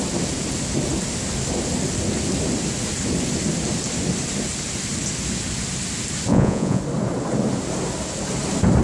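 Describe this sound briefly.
Rain falling steadily through a thunderstorm, with thunder rumbling underneath.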